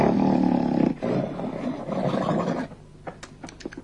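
A man's loud, rasping snoring in two long breaths, stopping about three seconds in. It is followed by a quick, irregular run of sharp clicks.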